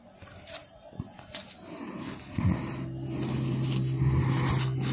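Trading cards rustling and clicking as a stack of glossy cardboard cards is handled and fanned through in the hand. A steady low hum comes in about halfway through and stops near the end.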